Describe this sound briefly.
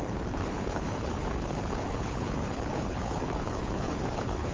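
Wind rush and the 2025 Indian Scout 101's 1250 cc V-twin engine running hard at highway speed.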